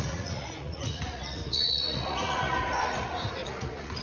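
Basketball bouncing repeatedly on a hardwood gym floor, with a sneaker squeak just before the halfway point, echoing in a large hall.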